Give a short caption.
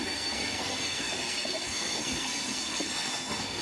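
Thalys PBKA high-speed train rolling slowly past along the platform as it pulls out, growing louder as it draws near.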